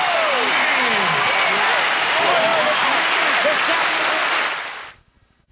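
Studio audience applauding and cheering, a dense clapping wash with shouted whoops in it, fading out about four and a half seconds in.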